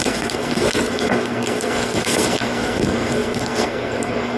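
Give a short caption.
Plastic Chex Muddy Buddies snack bag crinkling and rustling as a hand rummages inside it.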